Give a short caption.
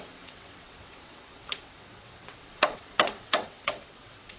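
Knife chopping bone-in pork ribs on a wooden chopping board.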